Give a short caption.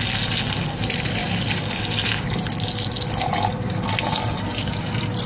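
A jet of water sprays onto a toy tractor, splashing and dripping onto wet ground.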